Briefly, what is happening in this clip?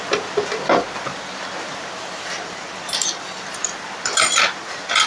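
Metal spoon and fork clinking against a dinner plate.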